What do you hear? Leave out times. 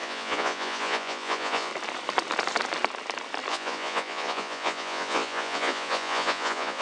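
Steady rain falling on wet ground, with many separate drop hits.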